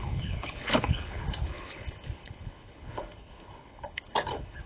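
Scattered small clicks and taps of metal parts being handled, with a pair of sharper clicks a little past four seconds in.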